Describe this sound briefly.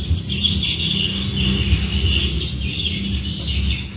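Birds chirping in the surrounding garden over a steady low rumble.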